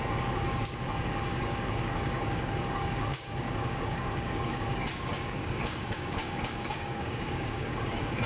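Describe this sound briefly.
Diesel-electric locomotive standing and idling, a steady drone with a constant whine, while metal clinks and taps sound at the bogie during its inspection.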